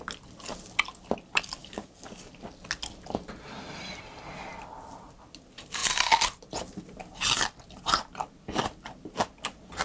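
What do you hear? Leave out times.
Close-up chewing and biting of raw beef: wet mouth clicks and smacks at an uneven pace.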